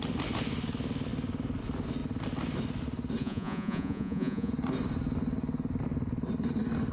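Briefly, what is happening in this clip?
Dirt bike engine running at low revs, with scattered light clatter.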